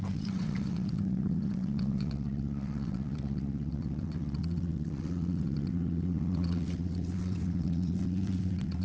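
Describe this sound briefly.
An engine drones steadily and low throughout.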